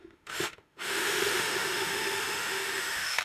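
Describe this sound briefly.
Cordless drill driving screws into wooden boards.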